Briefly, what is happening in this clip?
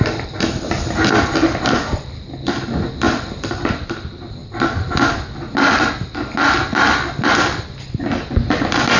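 Pug puppy playing with a flat chew on a hardwood floor.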